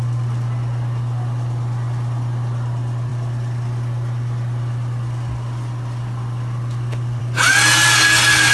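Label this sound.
paper towel dispenser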